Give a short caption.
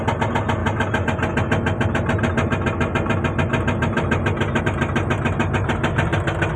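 Excavator-mounted hydraulic breaker hammering rock with rapid, even blows over the excavator's engine running.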